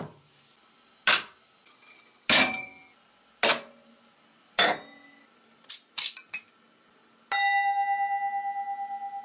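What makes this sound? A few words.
dishes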